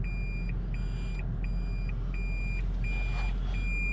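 Toyota Prius hybrid's in-cabin reverse warning beeping while the car backs up: a high steady beep repeating about one and a half times a second, each beep about half a second long, over a low steady cabin hum.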